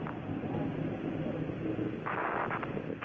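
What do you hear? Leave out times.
Steady hiss of an open radio/communications loop cut off above about 4 kHz.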